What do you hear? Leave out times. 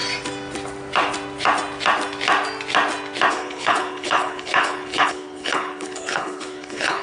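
A chef's knife slicing through onions onto a wooden cutting board, in a steady series of sharp chopping strokes.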